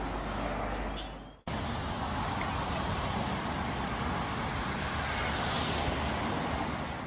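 City street traffic noise: a steady wash of passing cars and road rumble. It drops out suddenly about one and a half seconds in, resumes at once, and fades away near the end.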